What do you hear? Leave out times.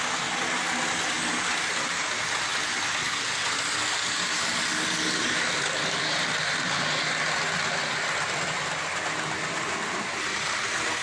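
Fleischmann model BR 78 steam tank locomotive and its train running on a model railway layout: a steady running noise of the small electric motor and wheels on the rails.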